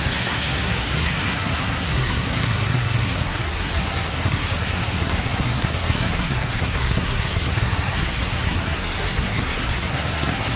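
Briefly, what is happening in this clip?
Heavy rain pouring onto pavement as a steady hiss. Cars and motorbikes pass on the wet road alongside, and their low rumble swells and fades now and then.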